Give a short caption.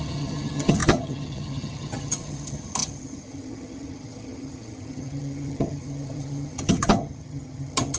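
Small metal lathe running with a steady hum, broken by about a dozen sharp metallic clicks and knocks at irregular intervals as its tooling is swapped and handled.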